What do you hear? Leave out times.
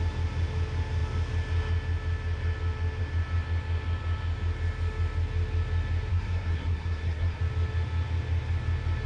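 State Railway of Thailand diesel-electric locomotive hauling a container freight train past, its engine giving a low, rapidly pulsing throb with steady whining tones above.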